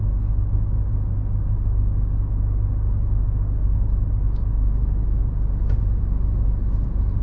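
Steady low rumble of a car's engine and tyres, heard from inside the cabin while driving slowly on a rough, patched road, with a couple of faint ticks.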